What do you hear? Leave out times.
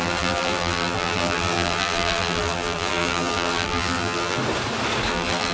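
A 1993 Orion V transit bus under way, its Detroit Diesel 6V92 two-stroke V6 diesel running with a steady drone, over frequent rattles and clatter from the body and fittings.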